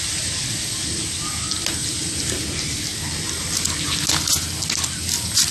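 Freshly caught small fish flopping on dry, twig-strewn mud, making a run of sharp slaps and crackles from about three and a half seconds in, the loudest about half a second later, after a faint steady hiss with a single click.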